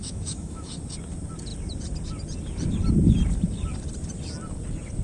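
Birds chirping in many short, repeated calls, with a brief low rumble a little past halfway.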